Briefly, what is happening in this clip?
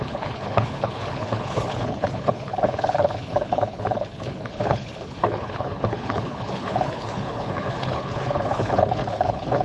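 Bicycle riding along a road: a steady rush of tyre and wind noise, with a hum that swells and fades several times.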